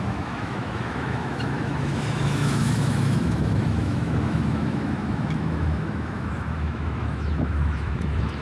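City street traffic: cars passing close by at an intersection, a low engine rumble with tyre noise that swells about two and a half seconds in and again near the end.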